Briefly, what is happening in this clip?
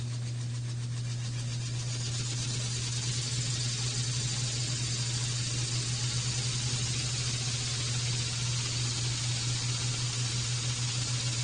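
Small hobby steam engine running on steam from a miniature boiler: a steady fast beat under a hiss of steam.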